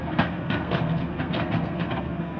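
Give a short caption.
Hitachi hydraulic excavator's diesel engine running steadily as it dumps a bucket of soil into a dump truck.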